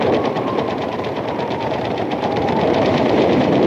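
Aircraft noise: a rapid, even mechanical rattle of about a dozen beats a second under a faint whine that slowly falls in pitch, growing louder toward the end.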